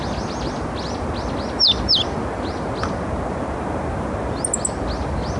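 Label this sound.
bunting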